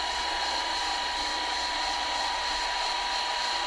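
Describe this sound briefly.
Television static.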